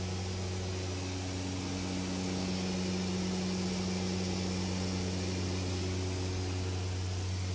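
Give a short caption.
Propeller aircraft's engine and propeller droning steadily in cruise, heard inside the cockpit: a loud low drone whose tones slowly swell and fade.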